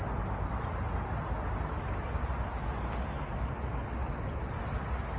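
Steady outdoor background noise: an even low rumble with a soft hiss over it and no distinct events.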